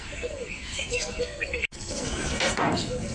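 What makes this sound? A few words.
bird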